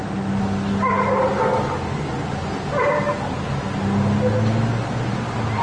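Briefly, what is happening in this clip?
An animal calling.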